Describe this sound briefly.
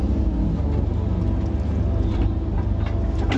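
Kobelco SK135SR excavator running steadily, heard from inside the cab as it digs and swings, with tones that step up and down in pitch.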